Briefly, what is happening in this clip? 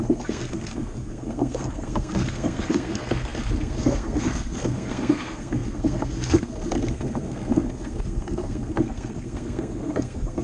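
Choppy lake water lapping and slapping against a plastic fishing kayak's hull: a steady low wash with frequent small irregular knocks.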